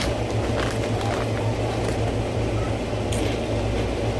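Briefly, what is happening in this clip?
A few faint crunches of a man chewing a crunchy corn-and-potato snack over a steady low room hum.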